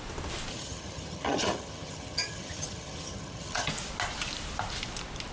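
Stainless steel pot lid lifted and set aside, then a metal ladle dipping into soup and clinking sharply against the pot's rim several times.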